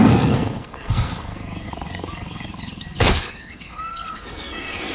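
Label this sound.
big cat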